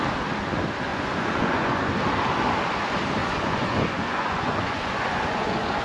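Wind rushing steadily over the microphone, mixed with choppy sea water and road traffic on the bridge, with a light knock about four seconds in.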